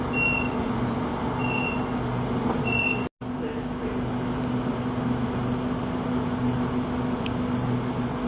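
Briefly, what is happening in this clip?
Sydney Trains Waratah electric train standing at the platform with a steady hum from its onboard equipment.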